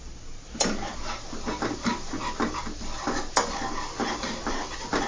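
Minced garlic sizzling in oil in a nonstick wok over medium heat. From about half a second in, a metal spatula stirs and scrapes the pan in many quick strokes.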